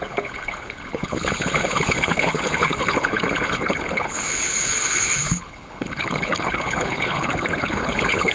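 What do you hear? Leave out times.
Scuba regulator breathing underwater.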